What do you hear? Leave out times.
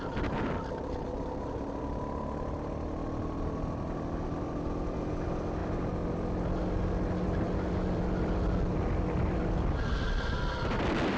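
Racing kart's engine heard from on board at full throttle.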